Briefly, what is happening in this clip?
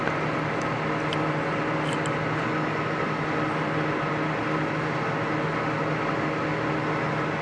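A steady mechanical hum, like a running fan or air-conditioning unit.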